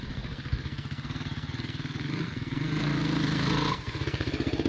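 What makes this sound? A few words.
dirt bike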